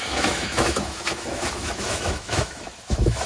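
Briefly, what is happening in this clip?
Rustling and crinkling of fabric as a camouflage bivvy bag and sleeping gear are spread out and smoothed on a sleeping platform, with scattered soft knocks.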